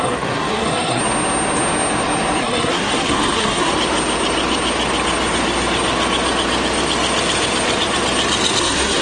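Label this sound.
diesel train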